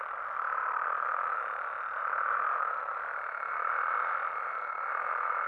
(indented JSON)
{
  "title": "Lavaderos, San Luis Potosi, Desert, Mexico - Toads and frogs during the night in the desert (San Luis Potosi, Mexico)",
  "date": "2019-06-20 23:00:00",
  "description": "During the night close to a pound in the small community of Lavaderos (Desert of San Luis Potosi, Mexico), some toads and frogs are singing, happy to had some rain during the day.... after a few months very dry.\nRecorded by a AB setup with 2 B&K 4006 Microphones\nOn a Sound Devices 633 recorder\nSound Ref MXF190620T15\nGPS 23.592193 -101.114010\nRecorded during the project \"Desert's Light\" by Félix Blume & Pierre Costard in June 2019",
  "latitude": "23.59",
  "longitude": "-101.11",
  "altitude": "1886",
  "timezone": "America/Mexico_City"
}